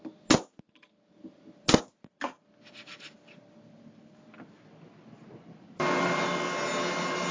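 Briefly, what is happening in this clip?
Two sharp wooden knocks and a few lighter clicks as jig parts are handled on a table saw.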